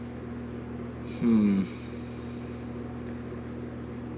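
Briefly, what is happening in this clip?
Steady low hum of room machinery.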